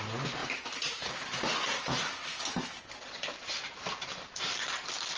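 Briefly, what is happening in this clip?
Cardboard packaging and a plastic bag being handled.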